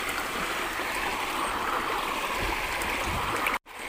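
River water running steadily. Everything drops out for a split second near the end.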